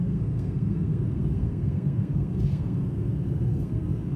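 A forge running steadily, an even low rumble without any hammer strikes, as the bar heats.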